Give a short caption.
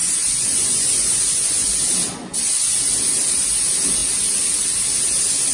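Graco Magnum X7 airless paint sprayer with a Contractor PC gun spraying: a steady, high hiss of paint atomising at the tip.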